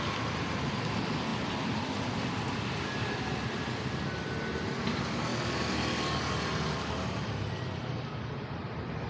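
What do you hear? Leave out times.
Rainy city street ambience: a steady hiss of rain and tyres on wet road with vehicles passing.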